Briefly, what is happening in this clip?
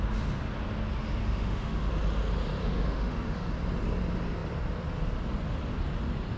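City road traffic: cars and buses passing with a steady low rumble of engines and tyres.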